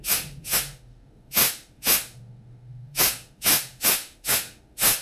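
Aerosol can of Magnaflux SKD-S2 developer spray hissing in nine short puffs, two pairs followed by a run of five, as it dusts a glossy glass phone back matte for 3D scanning.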